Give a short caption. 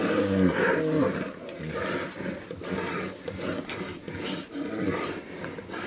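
Brown bears roaring and growling as they fight.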